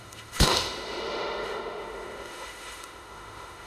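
A single rifle shot about half a second in, a sharp crack followed by a rolling echo that dies away over a second or two.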